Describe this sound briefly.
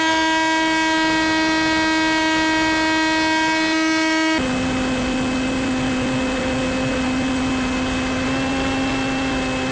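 Electric motor and propeller of a battery-powered RC plane, heard from the camera on board in flight: a loud, steady whine.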